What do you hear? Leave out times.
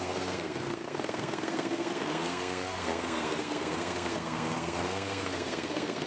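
ATV (four-wheeler) engine riding off-road, revving up and down over and over as the throttle is worked.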